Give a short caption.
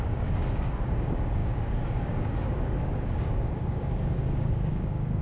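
Steady engine and road rumble from a moving vehicle, its engine pitch drifting slowly.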